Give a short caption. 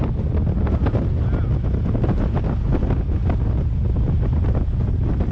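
Wind buffeting the microphone as a steady, loud, low rumble, over the road noise of a car on the move.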